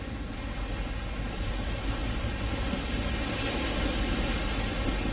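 Steady low rumble of a pilot boat under way alongside a container ship: engine and rushing water, slowly getting louder.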